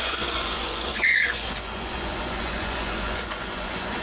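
Wood lathe running while a turned wooden piece is parted off, the cutting making a loud hiss. About a second in comes a short, loud screech, after which the cutting stops and only the lathe's motor hum goes on.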